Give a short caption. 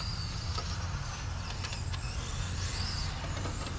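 Radio-controlled cars' motors whining, their pitch rising and falling again and again as they accelerate and brake around the track, over a steady low hum.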